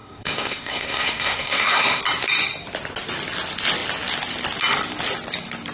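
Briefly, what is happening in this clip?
Kitchen food preparation with dishes and utensils being handled. First comes a long stretch of noisy scraping and rustling.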